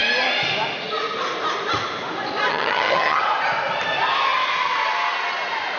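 Volleyball rally in a gymnasium hall: players and spectators shouting and cheering throughout, with a sharp smack of the ball being struck about one and a half seconds in.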